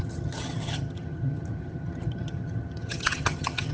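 A Merlin's Premier League 2016 sticker packet wrapper being torn open and crinkled by hand: a burst of tearing about half a second in, then a quick run of sharp crinkles near the end.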